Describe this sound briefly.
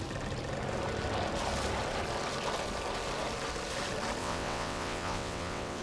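Horror film soundtrack: a steady low rumbling drone with scattered faint clicks and creaks.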